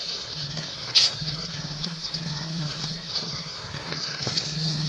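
Milkfish and cabbage stew simmering in a pan, a steady soft hiss with a few small pops and clicks, over a low steady hum.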